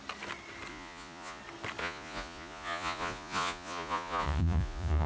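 Cardboard tattoo needle cartridge box handled in gloved hands: scattered light taps and clicks of the card and its opening flap, with a couple of duller thumps about four and a half seconds in.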